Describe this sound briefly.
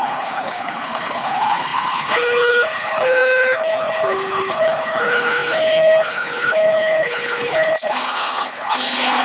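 Several fire truck sirens sounding over one another.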